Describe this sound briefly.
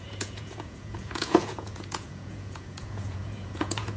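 A boxed toy's cardboard-and-plastic packaging handled by hand: a scattered series of sharp clicks and taps.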